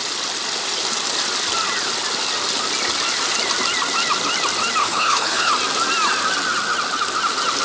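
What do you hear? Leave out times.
Water trickling and splashing steadily over a small cascade of rounded stones into a pool.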